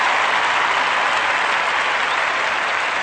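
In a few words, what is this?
crowd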